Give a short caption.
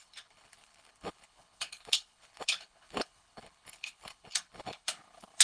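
Irregular metallic clicks, taps and clinks of hand tools against the NSU Special Max 250 engine's casing and loose parts during disassembly, some with a short ringing tone.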